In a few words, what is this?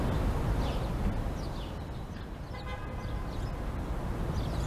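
traffic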